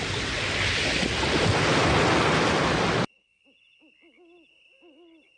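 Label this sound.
wind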